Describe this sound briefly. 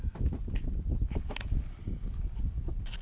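Uneven low rumble of wind buffeting the microphone.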